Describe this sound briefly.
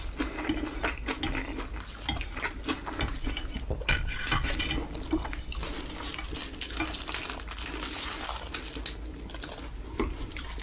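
Close-miked eating sounds: Indomie Mi Goreng fried instant noodles wrapped in roasted seaweed sheets being bitten and chewed, a dense run of wet mouth clicks and crackles, with an occasional click of wooden chopsticks.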